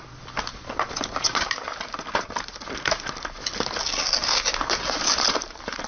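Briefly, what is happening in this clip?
Crinkling and rustling of a cardboard box and its packing as hands rummage through it, with irregular small clicks and scrapes.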